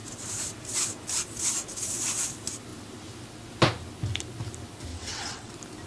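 Flour and baking powder shaken through a mesh sieve, a quick run of rasping strokes. About three and a half seconds in comes a sharp knock, then soft scraping as a rubber spatula starts folding the flour into butter batter in a glass bowl.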